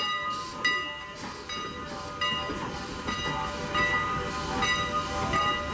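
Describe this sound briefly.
Strasburg Rail Road No. 89, a 2-6-0 steam locomotive, moving slowly under steam: steam hissing.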